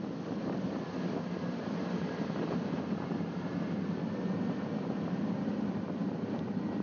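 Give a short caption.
Triple Mercury 600 hp V12 Verado outboards running at speed, a steady engine drone mixed with the rush of the wake and spray.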